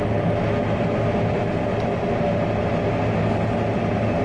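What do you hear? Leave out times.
Fendt Ideal 7T combine harvester running while harvesting grain: a steady mechanical drone with several held tones and no change in level.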